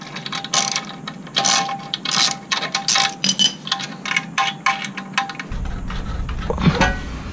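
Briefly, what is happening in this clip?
A socket ratchet clicking in short irregular runs as the muffler's mounting bolts are worked loose with a 12 mm socket.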